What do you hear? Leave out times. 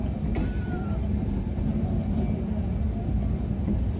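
Bangladesh Railway passenger coaches rolling past close by: a steady low rumble, with a few sharp clacks as the wheels cross the rail joints.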